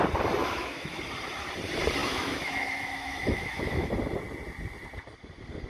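A Bombardier Flexity 2 tram passing close and running away along the track. The rumble of wheels on rail is loudest at first. A steady high whine comes in about one and a half seconds in and lasts a couple of seconds. The sound fades as the tram recedes.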